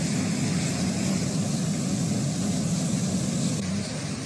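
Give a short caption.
Muddy flash floodwater rushing in a torrent: a loud, steady roar.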